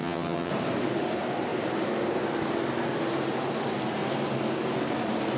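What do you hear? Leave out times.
Several dirt-track stock car engines running around the oval together: a steady, blended engine drone whose pitch wavers up and down as the cars lap.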